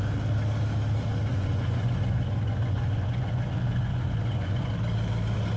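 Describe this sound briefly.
350 cubic inch GM crate V8 with a four-barrel Edelbrock carburetor, idling steadily just after being started.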